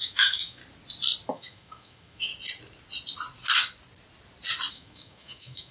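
Origami paper faintly rustling and crackling in short scattered crinkles as it is folded and creased by hand, with one crisper crackle about three and a half seconds in.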